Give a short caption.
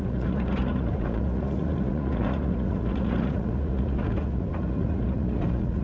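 Skid steer's diesel engine running steadily at an even speed, with a few faint knocks here and there.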